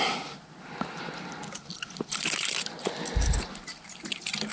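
Hands unhooking a bass from a plastic rat lure: scattered light clicks and rustles of the hooks and hard lure body, busiest about two and a half seconds in, with a soft low bump about a second later.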